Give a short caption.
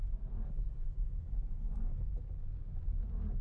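Car driving on a wet road, heard from inside the cabin: a steady low rumble of engine and tyres on wet tarmac.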